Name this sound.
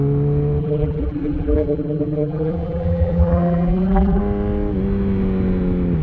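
motorcycle engine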